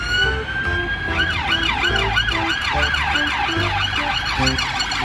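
Police car siren: a rising wail that switches about a second in to a fast yelp, about two to three sweeps a second.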